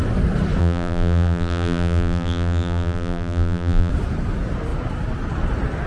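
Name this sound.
engine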